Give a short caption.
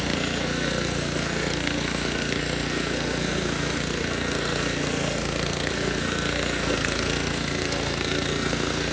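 Honda UM2460 walk-behind grass cutter's engine running steadily.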